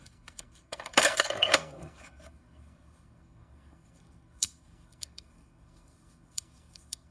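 Metal hand tools (sockets and wrenches) clinking and clattering as they are handled and moved around in a cluttered toolbox: a burst of rattling about a second in, then a few separate clinks.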